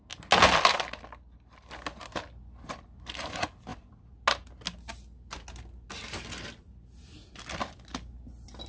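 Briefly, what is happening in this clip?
Stiff clear plastic blister packaging crackling and snapping as a tightly sealed plastic cover is pried and pulled off by hand.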